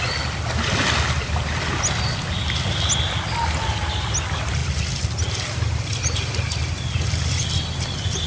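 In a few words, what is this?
ambience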